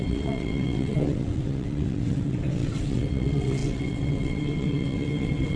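Inside an SMRT C751B metro train rolling slowly under a rain speed restriction: a steady low hum and rumble, with a thin high whine that comes in twice, briefly and then for a few seconds.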